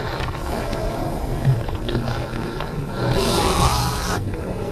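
Steady low hum and hiss of a small boat at sea, with a louder rush of hiss lasting about a second, a little over three seconds in.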